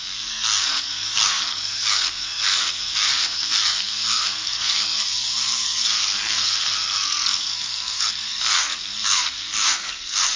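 Electric nail drill spinning a ceramic bit against an acrylic nail to take it off: a high motor whine that dips and wavers as the bit loads on the nail, with short scraping strokes that come more often in the last few seconds.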